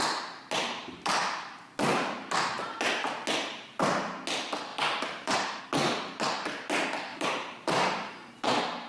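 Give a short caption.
A dancer's shoes striking a hard studio floor, working through dance footwork at slow practice pace.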